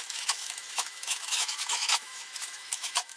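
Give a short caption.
Repeated short, irregular rubbing and scraping strokes: contact adhesive being wiped onto an MDF board and carpet being smoothed down onto it by hand.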